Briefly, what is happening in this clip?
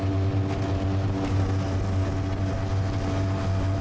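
Yamaha 5 hp outboard motor running at a steady cruising speed with the boat under way, holding one even pitch throughout.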